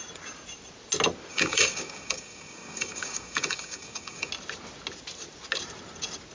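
Light clicks and taps as a dust shoe bracket and its M5 flathead screw are handled and fitted by hand onto a CNC Z-axis adapter, with a louder couple of clicks about one and a half seconds in and faint scattered ticks after.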